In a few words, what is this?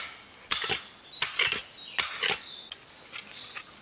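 mattock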